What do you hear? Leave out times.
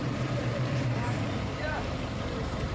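A truck engine idling steadily, with people talking in the background.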